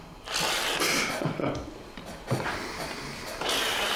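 Aerosol whipped-cream can spraying in hissing bursts, the longest near the end, with a few light knocks between them.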